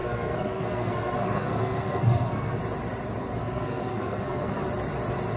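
Steady mechanical hum of a 42-inch, 100 HP impact pulveriser running, a drone of several steady tones over a rushing noise. A brief low thump about two seconds in.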